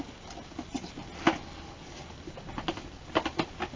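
Plastic cling wrap being pulled from its box and handled around a turkey breast on a plate: scattered soft crinkles and small taps, the sharpest about one and a half seconds in and a few more close together near the end.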